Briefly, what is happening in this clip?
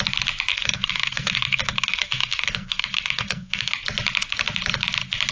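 Continuous typing on a Cannonkeys Reverie 65% top-mount metal mechanical keyboard fitted with stock, unlubed Cannonkeys Anubis tactile switches: a steady run of keystrokes with a few brief pauses. The reviewer hears it as flat and hollow, with case ping from metal touching metal that the soft foam does not stop, and with slight ticking from the stock switches.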